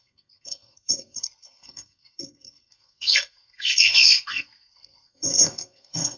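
Budgerigar chirping and chattering in short high bursts, with a louder run of chatter about three and a half seconds in and two sharper calls near the end.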